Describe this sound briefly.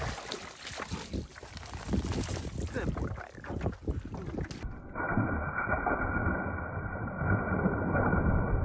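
Lake water splashing and sloshing around a swimming Australian Shepherd, close to a camera at the water's surface, with a heavy low rumble of water against the microphone.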